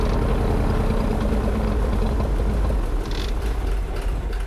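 Cessna 310's left piston engine running at low speed with a steady, even beat, then losing power about two and a half seconds in and winding down as the propeller slows to a stop.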